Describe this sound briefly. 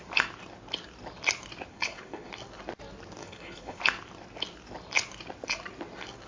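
Close-up eating sounds of a person chewing chicken curry and biryani.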